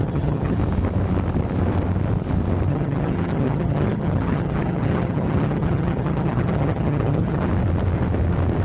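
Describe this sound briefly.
DJI quadcopter's motors and propellers buzzing steadily in flight, heard through its own onboard camera, with a low hum under wind noise on the microphone.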